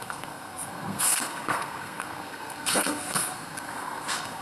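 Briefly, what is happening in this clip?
Trading cards being flicked through by hand, one card moved off the stack after another: about seven sharp card-on-card snaps, some in quick pairs, a few with a short swish of card sliding against card.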